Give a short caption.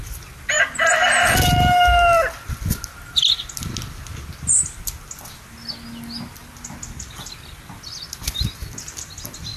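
Small birds chirping in scattered short high calls.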